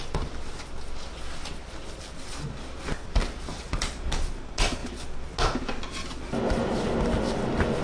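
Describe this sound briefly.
Hands working crumbly egg-tart pastry dough on a countertop: soft pats, presses and knocks.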